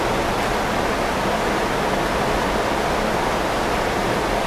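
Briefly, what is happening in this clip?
Heavy rain coming down steadily on a small arcade roof overhead; loud and even throughout.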